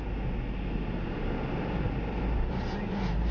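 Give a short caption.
Mini Cooper S driving on a wet skid pan, heard from inside the cabin: engine and tyre noise as a steady low rumble.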